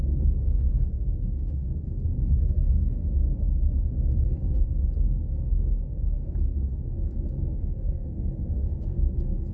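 A car being driven, giving a steady low rumble of engine and road.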